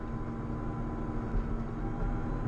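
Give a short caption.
JCB Fastrac 4220 tractor's diesel engine running steadily under load as it pushes a front snow plough, over a low rumble.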